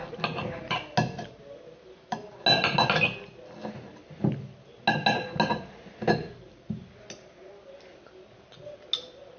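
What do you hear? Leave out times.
Metal fork and knife clinking and scraping against a plate while cutting meat, in several clusters of quick clinks with pauses between them.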